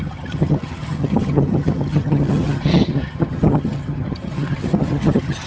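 Wind buffeting the microphone in uneven gusts, with irregular short thumps and knocks.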